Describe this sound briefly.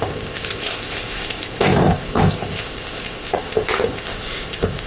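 Minced garlic sizzling in hot oil in a wok, a steady hiss.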